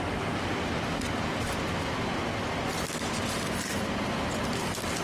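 Cardboard shoebox being opened and tissue paper handled: a few faint crinkles and soft crackles over a steady hiss.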